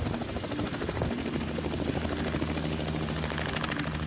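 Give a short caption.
Battery-electric Robinson R44 helicopter flying low and moving away: a steady rotor beat with a low hum, slowly fading as it goes.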